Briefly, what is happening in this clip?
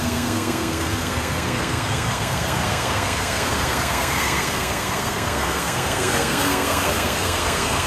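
Road traffic on a multi-lane city street: cars and motorbikes passing in a continuous wash of tyre and engine noise.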